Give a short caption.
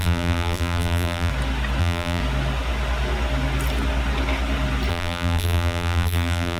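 A plastic knife and fork cutting soft pancakes in a paperboard tray, with a few faint clicks and scrapes, over a steady low hum.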